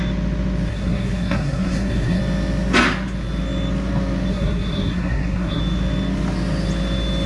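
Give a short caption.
Yanmar mini excavator's diesel engine running steadily.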